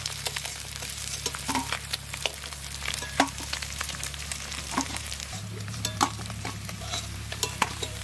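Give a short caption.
Katla fish steaks sizzling as they fry in hot oil in a wok.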